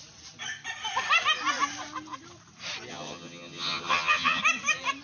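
A man laughing in two fits, about half a second in and again about three and a half seconds in, each a rapid run of high-pitched pulses.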